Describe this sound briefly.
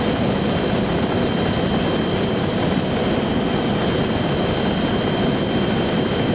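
Helicopter in flight, heard from aboard: a steady engine and rotor drone with a thin, steady high whine over it.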